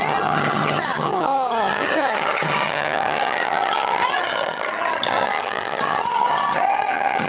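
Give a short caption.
Basketball game sounds in a large gym: the ball bouncing on the hardwood floor, shoes squeaking, and spectators' voices calling out throughout.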